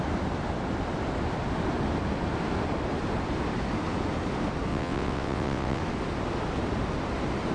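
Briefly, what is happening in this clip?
Nevada Fall's whitewater rushing down, a loud, steady roar of falling water.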